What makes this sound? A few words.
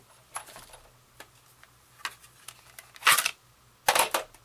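die-cutting machine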